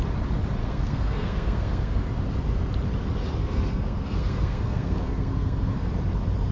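Steady low rumbling noise of wind buffeting the microphone, with a faint hiss of the sea behind it.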